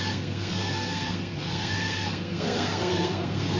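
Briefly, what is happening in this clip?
UV flatbed printer running, its print-head carriage shuttling back and forth across the bed.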